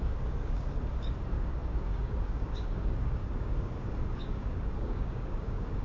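Park ambience: a steady low rumble with a bird's short, high chirps repeating about every one and a half seconds.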